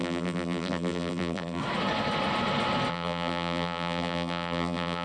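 Warner & Swasey No. 3 ram-type turret lathe running on the low speed of its two-speed motor, a steady mechanical hum. A click comes about one and a half seconds in, after which steady whining tones join as the headstock lever is worked and the spindle turns.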